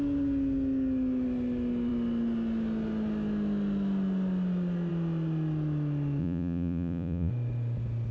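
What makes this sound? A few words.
motorcycle engine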